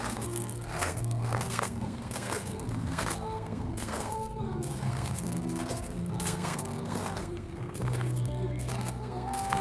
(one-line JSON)
{"title": "Tainan south gate 台南大南門 - Walking on the graveled path", "date": "2014-06-28 16:30:00", "description": "Walking on the graveled path in the historical monument. 行經大南門古跡中的石子路", "latitude": "22.99", "longitude": "120.20", "altitude": "17", "timezone": "Asia/Taipei"}